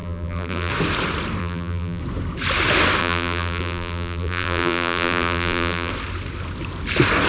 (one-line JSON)
{"title": "Staten Island", "date": "2012-01-09 16:37:00", "description": "waves and boats. parabolic microphone", "latitude": "40.64", "longitude": "-74.17", "altitude": "2", "timezone": "America/New_York"}